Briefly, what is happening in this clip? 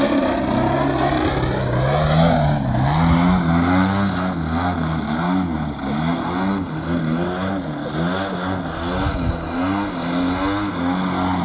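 Radio-controlled aerobatic model airplane in flight.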